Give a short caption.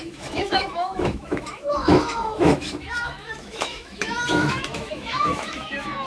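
Children playing: excited, high-pitched children's voices calling and chattering.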